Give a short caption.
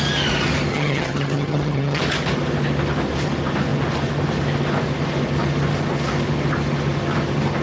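Indesit IDC8T3 condenser tumble dryer running: a steady low motor hum with the drum turning, and scattered light knocks and clicks through it.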